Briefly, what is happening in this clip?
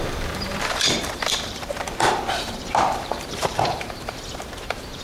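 A handful of sharp, irregularly spaced clicks and knocks as a caulking gun is picked up and worked to run sealant.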